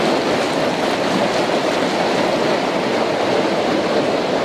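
Whitewater of a mountain river rapid, rushing steadily.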